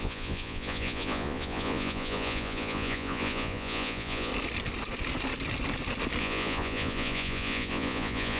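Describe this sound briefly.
Mountain bike ridden over a rough dirt trail.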